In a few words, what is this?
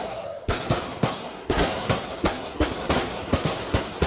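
firecrackers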